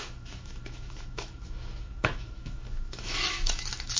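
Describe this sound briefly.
Hockey card pack wrappers torn open and crinkled, and the cards inside thumbed through and set down, with sharp clicks.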